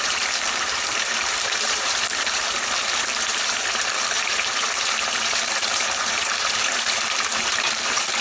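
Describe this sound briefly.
Duck curry sizzling and bubbling in a pot as its gravy is cooked down, a steady hiss with small scattered crackles.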